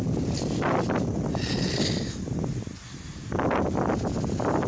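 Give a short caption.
Footsteps on a muddy field track with wind rumbling on the phone's microphone. The sound is loud in long stretches, with short quieter breaks.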